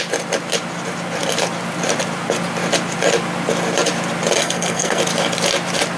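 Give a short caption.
Hobby knife blade chiselling and prying small pieces out of a recess cut in a model airplane wing: a run of irregular light clicks and crackles as bits break loose, over a faint steady hum.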